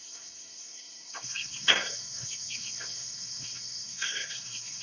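Steady high-pitched drone of insects, with a sharp tap about two seconds in and scattered short chirps.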